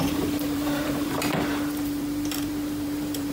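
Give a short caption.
Scattered faint metallic clicks and ticks from working a hand-cranked jewellery rolling mill while feeding gold wire through its rollers.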